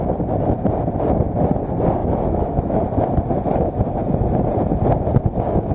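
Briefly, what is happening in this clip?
Kawasaki Versys motorcycle cruising steadily at about 75 km/h: wind rushing over the bike-mounted camera microphone, mixed with engine and road noise.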